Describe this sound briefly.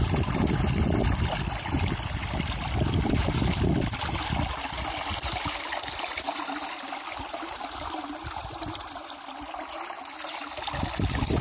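Small, shallow woodland brook trickling and babbling steadily over stones and fallen debris.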